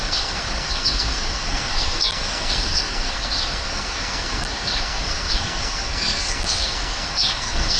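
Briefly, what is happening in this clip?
Small songbirds chirping.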